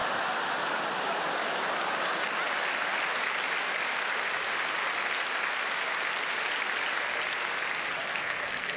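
Large theatre audience applauding steadily, the applause dying down slightly near the end.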